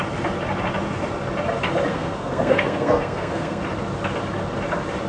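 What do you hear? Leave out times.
Bosch Exxcel condenser tumble dryer running mid-cycle with a load of towels: a steady motor-and-fan hum under the drum's turning.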